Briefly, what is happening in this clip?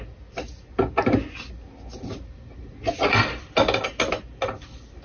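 Small bench vise being tightened hard on a round metal part: a string of scattered metal clicks and knocks.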